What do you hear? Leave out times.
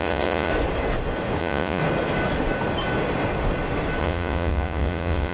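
A train rolling on the rails.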